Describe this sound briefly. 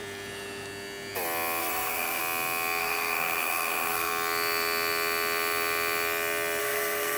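Small airbrush compressor running with a steady buzzing hum.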